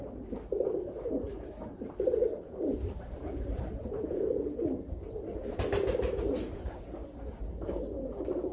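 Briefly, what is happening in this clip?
A flock of Alföldi-Körösi tumbler pigeons cooing, many overlapping coos swelling and fading in waves.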